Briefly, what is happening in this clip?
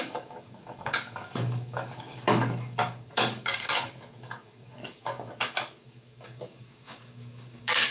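Irregular clicks and clinks of small steel parts (bolt, square nut and Allen key) being handled and fitted into the clamp of an angle grinder stand, with occasional knocks against the stand's base, over a low steady hum.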